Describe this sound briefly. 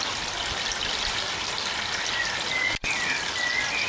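Steady trickle of water running into a garden koi pond.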